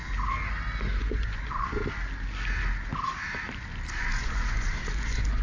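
Crows cawing several times, with a steady low rumble and light crackles of soil and roots being handled.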